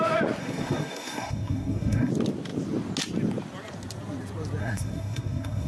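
A single sharp click from a rifle being handled in dry-fire drill, about three seconds in, followed by a few fainter clicks. Brief voices and a low steady hum run underneath.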